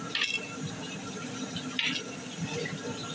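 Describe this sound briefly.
Thick beef curry with yogurt being stirred in a large metal pot with a long metal spoon: the sauce sloshes and squelches steadily.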